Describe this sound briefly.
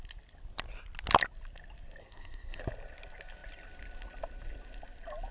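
Muffled water noise from a camera held underwater, with gurgling and three sharp knocks spread through it.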